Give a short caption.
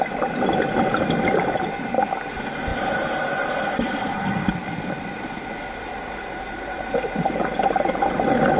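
Scuba diver breathing through a regulator underwater.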